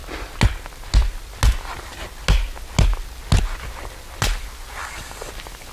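Chopping wood with an axe or hatchet: seven sharp strikes about two a second, stopping about four seconds in.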